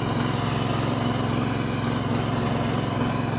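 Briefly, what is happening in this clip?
Small single-cylinder petrol engine of a 7.5 hp power tiller running steadily under load while its rotary tines till the soil.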